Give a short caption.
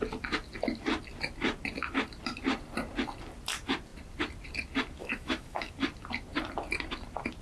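Close-miked chewing of a crunchy chocolate tart crust with cream filling.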